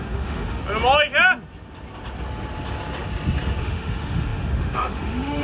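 Low, steady rumble of a vehicle on the move, with wind on the microphone. Loud voice calls cut through it about half a second in and again near the end.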